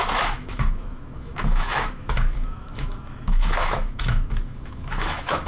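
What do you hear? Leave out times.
Packaging of hockey card retail boxes and packs crinkling and tearing as they are opened, in irregular crackles and rips of varying loudness.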